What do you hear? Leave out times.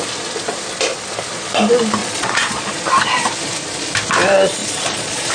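Steady sizzle of food frying in a pan, with scattered sharp clicks and knocks of kitchen utensils.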